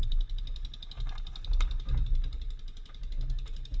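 Wind buffeting the microphone in irregular low rumbling gusts, over a faint steady high-pitched drone, with a couple of light clicks about two seconds in.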